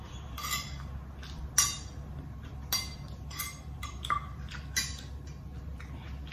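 Metal spoon clinking and scraping against a plate while scooping up the last of the rice, about six sharp clinks spread over several seconds, the second the loudest. A steady low hum runs underneath.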